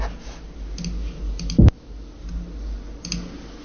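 A few sharp computer mouse clicks, with one louder, deeper thump a little before two seconds in.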